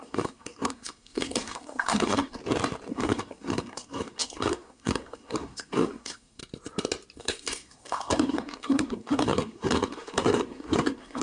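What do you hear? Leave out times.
Ice cubes being bitten and chewed: a fast, steady run of sharp crunches, broken by a few brief pauses.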